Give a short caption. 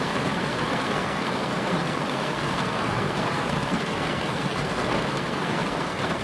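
Steady rain, an even hiss with no breaks or pauses.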